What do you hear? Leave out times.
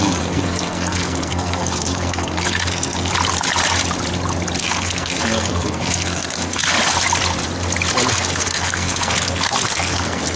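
Freshly netted tilapia thrashing in a wet net: a dense, continuous patter of splashing and slapping water. A steady low hum runs underneath.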